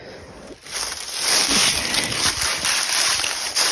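Footsteps crunching through dry fallen oak leaves, starting about a second in and going on as an irregular run of crackles.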